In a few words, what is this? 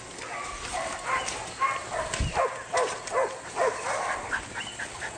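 dog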